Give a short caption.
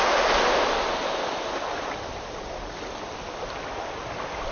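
Surf breaking against a rocky shore below cliffs.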